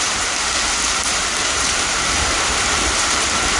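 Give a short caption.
Heavy rain falling steadily, an even hiss over a low rumble, with a couple of sharp ticks from drops.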